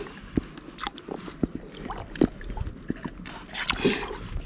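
Shallow muddy water sloshing and splashing as a large wallago catfish is handled at the water's edge, with scattered small knocks and clicks and a louder splash near the end.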